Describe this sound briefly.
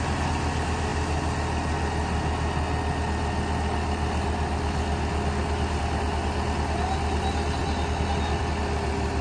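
Diesel engines of two tractors, a Sonalika 750 and a New Holland 3630, running hard under load as they pull against each other in a tug of war. A steady low drone holds throughout, with faint voices of onlookers over it.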